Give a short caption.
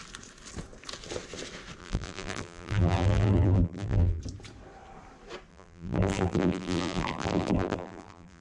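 Irregular knocks, thunks and rustling as a drum drain-cleaning machine, a bucket and rags are handled and set in place under a kitchen sink.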